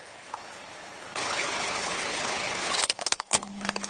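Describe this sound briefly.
A car's tyre crushing plastic toy trucks: a few sharp cracks and crunches of breaking plastic over the car's engine running.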